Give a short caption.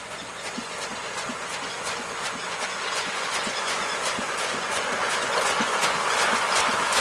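Horse's hooves beating a steady rhythm on gravel arena footing while the carriage it pulls rolls along with a crunching hiss from its wheels.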